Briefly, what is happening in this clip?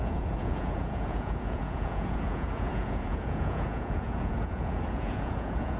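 Freight train tank cars rolling past, a steady rumble of steel wheels on the rails.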